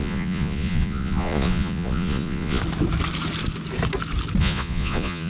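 A steady low motor hum on a fishing boat, with a few sharp knocks over it, the loudest about four and a half seconds in.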